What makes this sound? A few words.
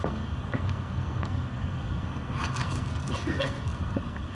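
toy gun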